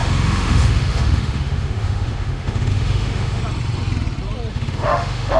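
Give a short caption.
A dog barking in short single barks.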